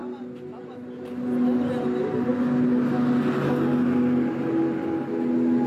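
A motor vehicle's engine running close by: a steady hum, with a rush of engine and road noise that swells about a second in and holds.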